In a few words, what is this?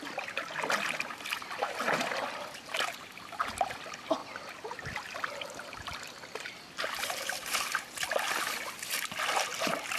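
water splashing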